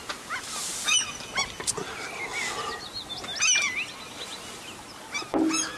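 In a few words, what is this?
bird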